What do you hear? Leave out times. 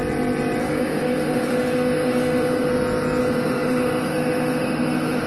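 Stepper motors of a 3D-printed robot arm humming steadily with several high tones while the arm moves slowly.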